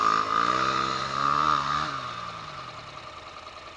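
Motorcycle riding away across sandy dirt: the engine note rises as it accelerates, then drops and fades into the distance about three seconds in.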